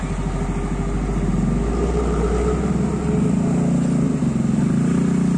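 Diesel engine of a large cargo truck running as the truck pulls away, the engine note growing louder and fuller about three seconds in.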